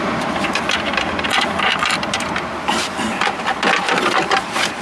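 Plastic steering column cover of a Toyota Previa clicking and knocking as its halves are handled and pressed together around the column, a run of irregular sharp clicks that gets busier after the first second or so.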